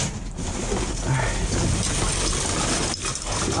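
Rummaging through a dumpster full of trash: plastic bags and cardboard rustling and scrap shifting, with a few knocks, over a low steady hum.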